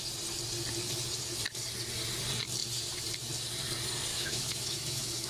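Water running steadily from a tap into a sink, cut off abruptly at the very end.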